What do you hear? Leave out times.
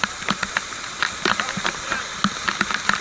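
Waterfall water pouring down and spattering directly onto the camera: a steady rush with many irregular sharp hits from drops and splashes striking close to the microphone.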